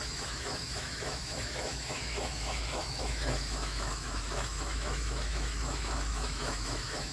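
Handheld torch flame hissing steadily as it is passed over the spinning epoxy-coated tumbler to pop bubbles in the wet resin.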